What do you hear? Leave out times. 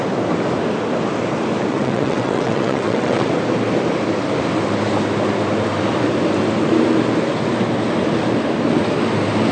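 Steady wash of surf and choppy water with wind buffeting the microphone, and a boat's motor running underneath.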